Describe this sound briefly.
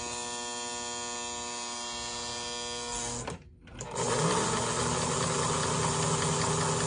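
Lionel 773 Hudson toy steam locomotive's electric motor running on the test bench with the wheels turning freely: a steady motor hum.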